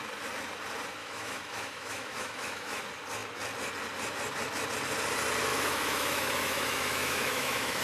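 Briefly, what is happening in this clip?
A 6x6 trial truck's diesel engine working as the truck drives down into and through a mud pit.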